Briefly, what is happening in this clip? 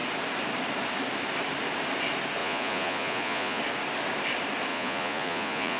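Inside an 81-760/761 'Oka' metro car running at speed between stations: a steady, even rushing noise of the wheels on the rails and the car's motion, with a faint thin high whine above it.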